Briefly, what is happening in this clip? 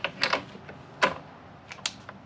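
Metal and plastic clicks and knocks of bolt hardware being fitted to the quick-adjust ski stance kit on a snowmobile ski.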